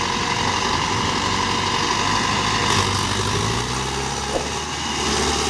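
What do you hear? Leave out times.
Indo Farm tractor's diesel engine running under load as the tractor strains forward through deep mud.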